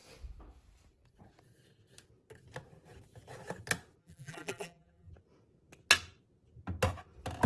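Stainless-steel pressure cooker lid being unlocked and lifted off: clicks and rubbing from the locking handle and metal lid. There is a sharp clack past the middle and a cluster of louder metal knocks near the end.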